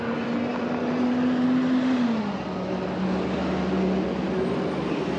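A motor vehicle going by: a steady hum that drops in pitch a little over two seconds in as it passes, over a constant rushing noise.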